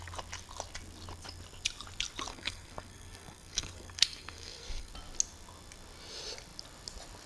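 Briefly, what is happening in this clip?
A person chewing and smacking their lips while eating fish and rice by hand: soft, wet mouth clicks and smacks at irregular intervals.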